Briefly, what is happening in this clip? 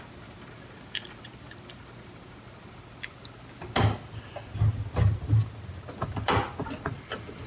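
Screws being driven by hand with a screwdriver to fasten a power supply to a steel PC case's rear panel: faint, scattered metallic clicks and ticks.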